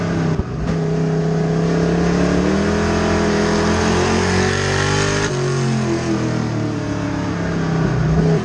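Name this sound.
race car engine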